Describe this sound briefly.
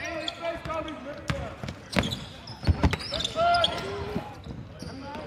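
Live court sound from a high school basketball game: a basketball bouncing on the hardwood floor, with voices and several short pitched squeals that rise and fall in pitch.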